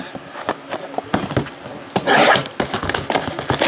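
Hands handling a sealed trading-card box, with small knocks and rubs of cardboard, then a loud rasping tear about two seconds in as its plastic wrap is ripped open.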